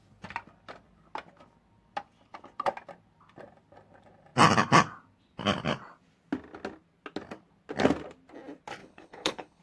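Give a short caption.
Pig-like grunts and squeals in short, irregular bursts, voicing the toy pig characters.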